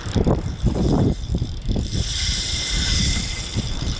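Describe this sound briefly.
Wind buffeting a body-worn camera's microphone in rough, uneven low gusts.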